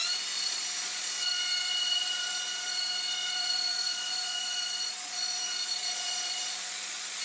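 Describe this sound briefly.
Festool OF 2200 plunge router starting with a rising whine and running at speed while routing a dado pass in plywood along a guide track.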